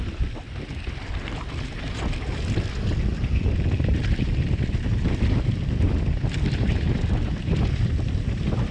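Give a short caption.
Wind buffeting the microphone and tyres rumbling over a dirt trail as a mountain bike descends at speed, with a few sharp clicks scattered through.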